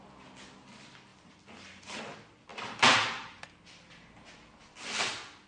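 A cured fibreglass mould being pried off its pattern with a plastic demoulding wedge. The laminate gives three noisy bursts as it pulls free. The loudest and most sudden comes about three seconds in.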